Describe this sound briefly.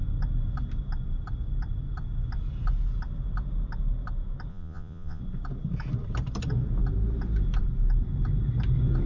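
Car driving, heard from inside the cabin: steady engine and tyre rumble.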